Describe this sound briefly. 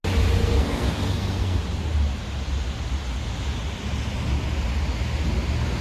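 Wind buffeting a phone's microphone.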